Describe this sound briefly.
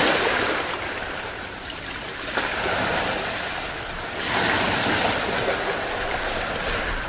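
Ocean surf.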